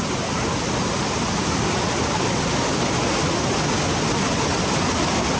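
Rushing water of a fast stream tumbling over rocks, a steady rush that grows gradually louder.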